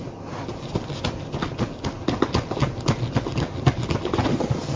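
Rapid rustling, scraping and tapping of paperback books against their box set as they are worked at by hand; the books are packed tightly and hard to pull out. It starts about half a second in.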